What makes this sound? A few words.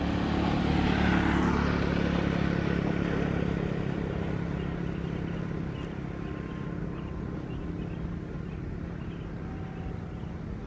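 engine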